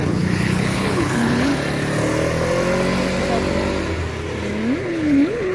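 A motor vehicle's engine running close by, with a woman's wordless voice sliding up and down in pitch, loudest near the end.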